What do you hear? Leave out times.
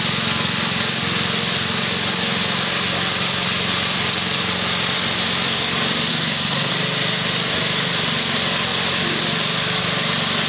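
The 6 HP Tecumseh H-60 single-cylinder engine of a 1967 Wheel Horse Lawn Ranger garden tractor running steadily under load, powering a 32-inch STR-324 snowthrower through snow.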